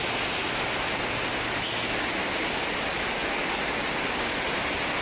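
Steady rain falling on leafy trees and wet pavement, an even hiss with no distinct drops or events.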